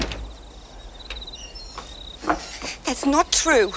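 Crickets chirping in short, high trills, with a few knocks right at the start.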